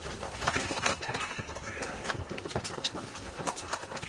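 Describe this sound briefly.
Pigs grunting among a dense run of quick clicks and knocks.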